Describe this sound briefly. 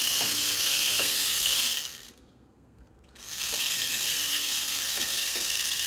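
Small DC gear motors of a hobby robot car running as it drives forward: a loud, high whir.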